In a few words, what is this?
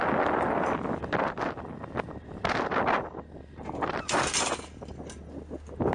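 wind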